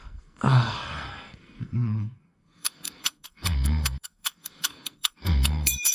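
A sigh about half a second in, then an alarm clock ticking fast, a few ticks a second, with two low snores between the ticks. A clock's alarm bell starts ringing near the end.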